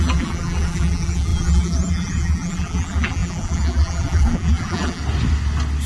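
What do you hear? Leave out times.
Excavator's diesel engine running steadily, a continuous low drone.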